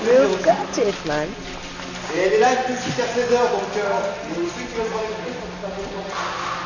Lyon, La Friche R.V.I., guided visit, electric saw
Visit of la Friche RVI, a disabled factory where more than 300 artists live and work. By the end of july 2010 this place will be closed by local authorities.
Lyon, France, 7 July 2010